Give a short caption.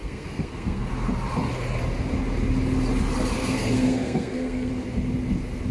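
Class 168 diesel multiple unit running into the platform and drawing to a stop, its diesel engines running with a steady hum and its wheels rumbling over the rails.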